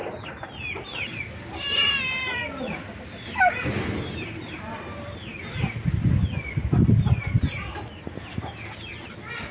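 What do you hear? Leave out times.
Chickens clucking, with a dense run of short, high, falling cheeps throughout and a few louder thuds.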